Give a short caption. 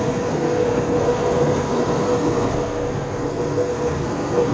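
Cogwheel railcar running on a steep rack railway: a steady whine over the continuous rumble of the wheels on the track.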